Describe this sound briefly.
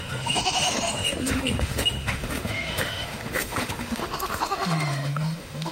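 Goats in a herd bleating faintly, with a couple of separate bleats.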